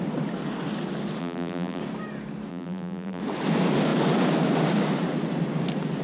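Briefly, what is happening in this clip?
Small sea waves breaking and washing up a pebble beach, with a steady wash between four louder surges.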